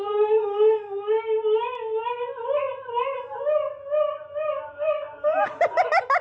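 A cocker spaniel gives one long, wavering howl that slowly rises in pitch. It breaks into short, quick cries near the end.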